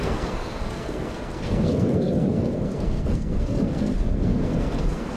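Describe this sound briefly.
Desert monsoon storm: strong wind buffeting the microphone.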